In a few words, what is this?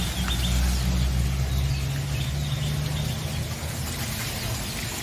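birds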